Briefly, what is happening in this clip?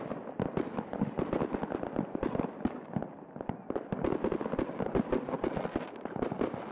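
Consumer aerial fireworks going off in a rapid, unbroken stream of overlapping bangs and crackles, many shots at once.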